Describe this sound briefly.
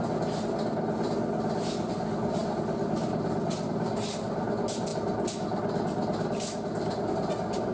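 ET2M electric train running, heard from inside the car: a loud steady rumble and hum with scattered clicks.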